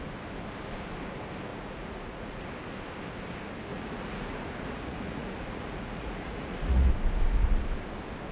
Summer Beach Storm (2)
Ambient recording of waves breaking on the beach at Bournemouth, UK during storm August 2021. Stereo recording 120degrees separation which produces quite a lot of wind noise. Recorded on Zoom H4n Pro using the built in mics.
beach, Bournemouth, cliff, coast, field-recording, ocean, sea, storm, surf, United-Kingdom, waves, wind